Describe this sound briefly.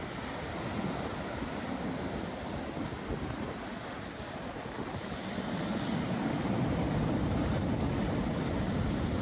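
Heavy surf breaking on a pebble beach.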